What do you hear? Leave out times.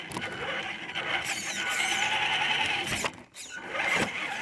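Small electric motor of a toy remote-control car whining at full power in repeated surges, its pitch rising as it speeds up, with short breaks between runs. A steady high tone sounds in some of the pauses.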